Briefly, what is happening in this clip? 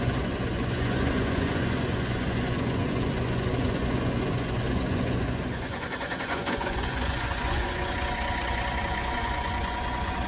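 Bus diesel engine being started.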